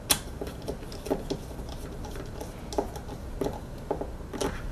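Small screws being driven by hand into the plastic extruder housing of a Bambu Lab P1P 3D printer: a few faint, irregular clicks and ticks from the tool and screws.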